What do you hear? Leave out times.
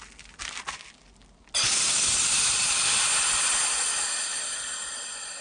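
Small pressure-fed rocket engine burning ethanol with gaseous oxygen: a few short sputtering spurts.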